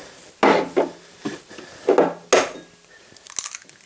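A few sharp knocks and clicks as a small glass bowl is handled on a wooden bar top and an egg is cracked over it, with a couple of faint ticks near the end.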